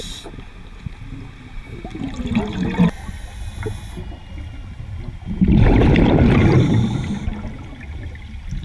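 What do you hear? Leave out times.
Scuba diver's regulator venting exhaled air underwater as rushing bursts of bubbles.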